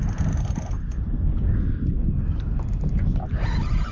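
Fishing reel being cranked against a hooked fish, its gears giving scattered small clicks and ratcheting over a steady low rumble.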